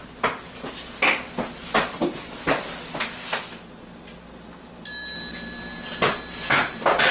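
Footsteps walking away and fading out, then coming back, quicker and growing louder, near the end. A brief steady high tone sounds in the quiet gap between them.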